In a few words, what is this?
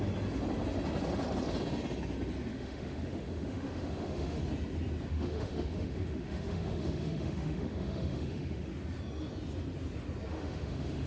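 freight train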